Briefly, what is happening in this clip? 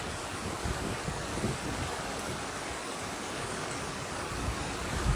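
Heavy rain falling in a steady downpour, an even hiss.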